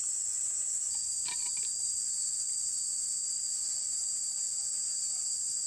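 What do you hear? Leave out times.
Steady high-pitched insect chorus in the forest.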